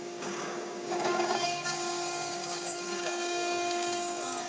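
CNC router spindle whining at a steady pitch as its end mill cuts a pocket in sheet metal. The cutting noise gets louder about a second in as the cutter bites harder.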